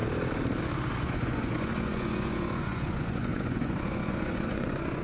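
Dirt bike engines idling steadily, one of them close by.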